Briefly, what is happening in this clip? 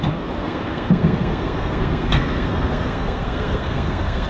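Heavy truck's diesel engine running steadily with a low rumble, with a few sharp metallic knocks over it.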